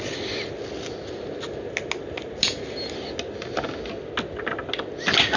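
Scattered light clicks and taps from the 3D printer's power supply cover being handled and fitted back on, with a sharper knock about two and a half seconds in and a short cluster of clicks near the end.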